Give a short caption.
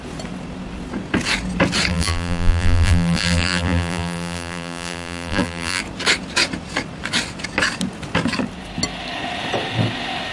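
Small kitchen knife scraping the white pith from the inside of tangerine peels.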